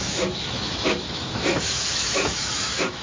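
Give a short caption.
Replica of Stephenson's Planet steam locomotive running, with a steady hiss of escaping steam and repeated short chuffs.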